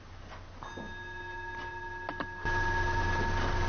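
A metal bell struck once about a second in, ringing on with a steady, slowly fading tone. Two light clicks follow, and then the background hum and hiss suddenly grow louder.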